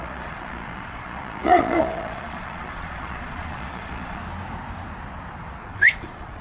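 German Shepherd dog barking, a quick double bark about one and a half seconds in. Near the end comes a single short, loud, high squeak that rises in pitch.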